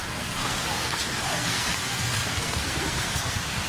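Wind buffeting the microphone in a low, uneven rumble, over a steady hiss of rain.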